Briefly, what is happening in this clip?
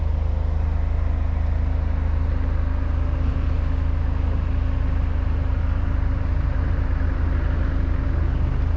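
Lifted Jeep Wrangler JLU Rubicon driving off-road.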